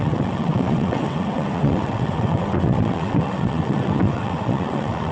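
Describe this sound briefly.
Mumbai suburban local train, an electric multiple unit, running along the line, heard from inside the carriage: a loud, steady rumble of wheels on rail.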